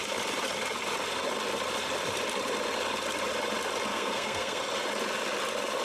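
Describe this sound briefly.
Electric grain mill running, its motor driving the grinding head by a belt while grain is fed through the hopper and ground: a steady, dense grinding rattle.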